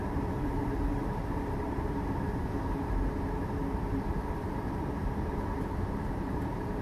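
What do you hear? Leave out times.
Jet engines of a McDonnell Douglas MD-11 trijet freighter heard across the airfield during its takeoff roll: a steady whine over a low rumble.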